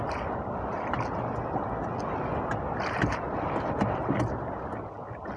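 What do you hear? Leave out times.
Sea water sloshing against the hull of a small boat on a choppy sea.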